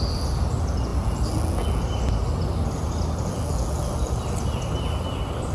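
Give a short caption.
Outdoor summer ambience.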